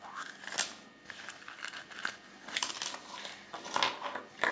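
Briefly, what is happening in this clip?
Paper toy leaflet rustling and crinkling as it is handled and unfolded, mixed with sharp clicks of small plastic figurines and capsules being set on a wooden table.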